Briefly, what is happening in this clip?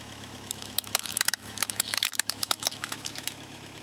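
A car engine idling steadily while its tyre rolls over plastic toys, crushing them with clusters of sharp cracks and snaps.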